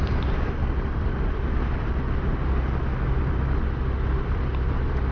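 Yamaha FJR1300's inline-four engine running steadily as the motorcycle is ridden, with a continuous rush of wind and road noise over it.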